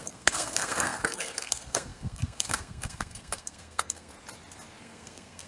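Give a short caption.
Skateboard rolling on a tarmac street, with repeated clicks and knocks from the board and the rider's crutch tips on the road.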